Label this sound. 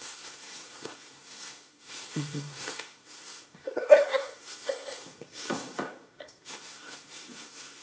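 plastic bag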